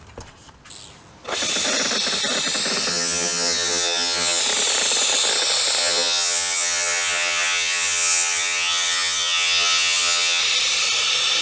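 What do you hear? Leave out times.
Paint spraying onto a cast-iron forge blower housing.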